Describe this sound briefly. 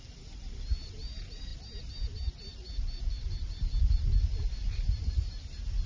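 Wind buffeting the microphone beside open water: an uneven low rumble that rises and falls in gusts.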